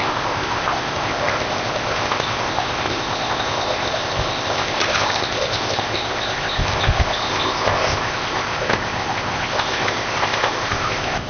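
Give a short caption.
Steady rushing of flowing creek water.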